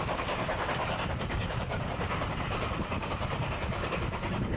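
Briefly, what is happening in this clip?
Steam locomotive working a passenger train past, a steady, unbroken train noise of exhaust and wheels on the rails.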